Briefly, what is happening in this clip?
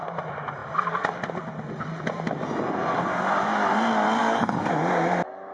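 Mitsubishi Lancer Evolution rally car's turbocharged four-cylinder engine on a tarmac stage: a string of sharp exhaust pops and cracks as it comes toward the corner.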